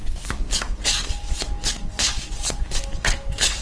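A tarot deck being shuffled by hand: a run of quick, crisp card strokes, about three or four a second.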